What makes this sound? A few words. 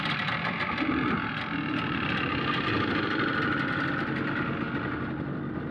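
outboard motor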